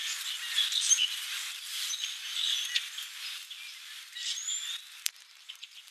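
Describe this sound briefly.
Small birds chirping in the background.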